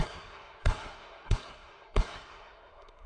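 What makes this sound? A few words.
pistol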